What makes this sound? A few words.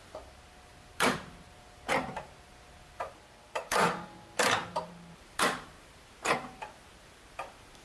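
clock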